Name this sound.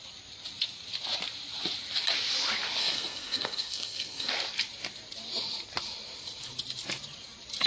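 fish splashing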